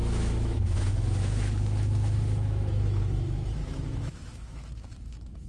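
A steady low engine hum, which drops away suddenly about four seconds in, leaving a fainter background.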